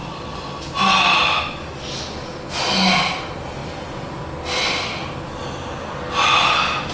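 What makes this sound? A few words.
breathing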